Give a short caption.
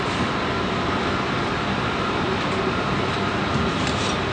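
Steady hum of bakery kitchen equipment.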